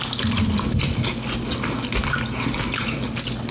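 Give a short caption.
Close-up wet eating sounds: small smacks and clicks.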